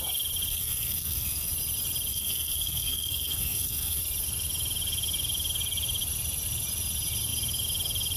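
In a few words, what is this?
insects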